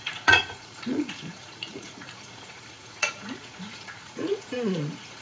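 Sweet-plantain fritters sizzling in hot oil in a pot, with metal utensils knocking against the pot as they are turned and lifted out: a sharp knock just before half a second in and another about three seconds in.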